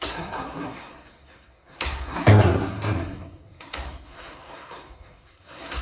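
Plastering trowel working wet plaster: four sudden slapping, scraping strokes about two seconds apart, each fading over about a second, the second the loudest.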